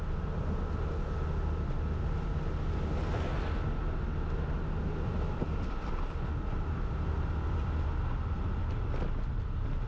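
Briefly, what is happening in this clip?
Vehicle driving along an unpaved dirt road: a steady low rumble of engine and tyres, with a few sharp knocks scattered through.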